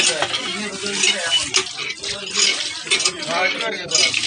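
Water gushing from a hand pump in repeated surges with the strokes of the handle, splashing over hands, swamp eels and a plastic basket as the eels are rinsed.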